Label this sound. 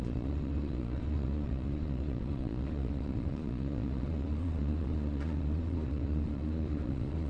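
boat motor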